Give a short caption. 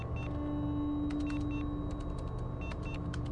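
Ambient film score: a low, gently pulsing drone under a few long held tones, with scattered sharp clicks and ticks.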